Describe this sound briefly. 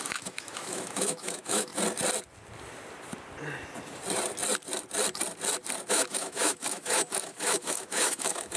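Bow saw cutting through a log in quick, even back-and-forth strokes.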